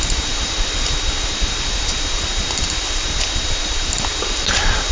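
A few computer mouse clicks, the clearest a little before the end, over a steady low hum and a faint high whine.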